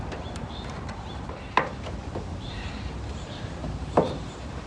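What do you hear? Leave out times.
A few light knocks and taps as wooden pieces are handled and set down on the wooden frame.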